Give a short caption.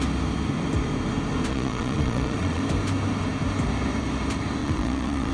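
Case IH combine harvester running steadily as it cuts and threshes wheat: a loud, unbroken low mechanical drone.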